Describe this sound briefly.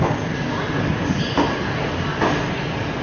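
Passenger train rolling slowly out of a station, heard from an open coach door: a steady rumble of wheels on rails broken by a few knocks as the wheels cross rail joints.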